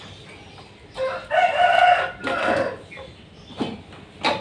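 A rooster crowing once, a drawn-out pitched call lasting about a second and a half, followed a little later by a few short sharp sounds.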